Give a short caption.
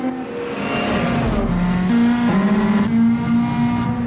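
High-revving car engine, its note dropping and rising in steps several times, as a race car's does through gear changes.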